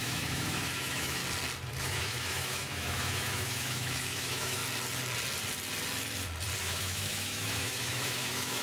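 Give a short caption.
Several demolition derby cars' engines running and revving together in a rattly, steady din, with a few sharp bangs as the cars hit each other.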